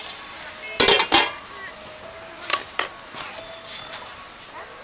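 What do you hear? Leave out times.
A metal spatula scraping and knocking against an aluminium karai as bitter gourd and egg are stirred and fried, over a faint sizzle.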